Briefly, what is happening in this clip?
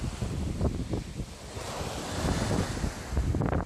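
Wind buffeting the microphone.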